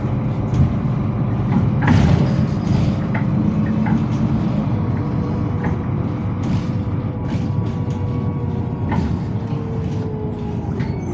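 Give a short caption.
Articulated city bus running, heard from inside the passenger cabin.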